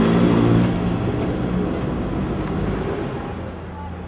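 A motor vehicle's engine passing in street traffic, loudest in the first second and then fading away.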